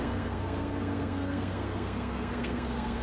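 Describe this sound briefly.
Scrap material handler working its grapple over a steel trailer.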